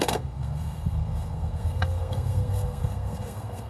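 A knife drawn along a metal straightedge on thin board, failing to cut through. There is a sharp knock just after the start and a click about two seconds in, over a steady low rumble.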